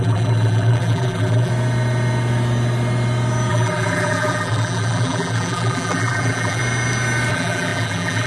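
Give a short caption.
Mori Seiki Duracenter 5 CNC vertical machining center running with its spindle and drives powered up.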